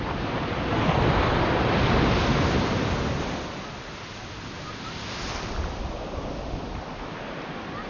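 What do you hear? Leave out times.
Ocean surf breaking at the shoreline.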